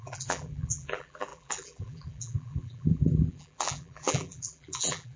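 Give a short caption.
Small spring snips cutting the packing tape along a cardboard box's seam and scraping against the cardboard.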